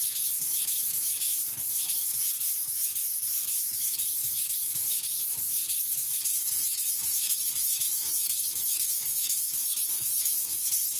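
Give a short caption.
Shirogami carbon-steel nakiri blade being stroked back and forth on a wet, coarse King 300-grit whetstone: a continuous gritty scraping hiss.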